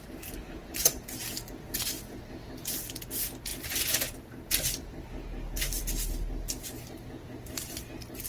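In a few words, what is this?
tongs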